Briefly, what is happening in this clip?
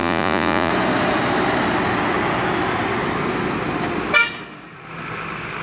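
JCB 3DX backhoe loader's diesel engine working under load, revving up and down as the front bucket pushes soil.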